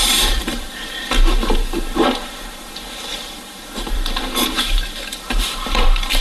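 Cardboard boxes being handled on a table: an inner box sliding and scraping up out of a snug shipping carton and being set down, in several short rustling bursts with soft bumps.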